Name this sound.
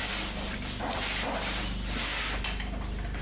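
paint roller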